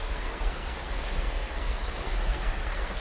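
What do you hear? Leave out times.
Outdoor ambience led by a steady high insect drone.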